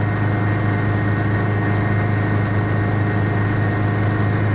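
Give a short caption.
Schweizer 300C light helicopter in flight, heard from inside its cabin: a loud, steady drone of its Lycoming four-cylinder piston engine and rotor system over a strong deep hum.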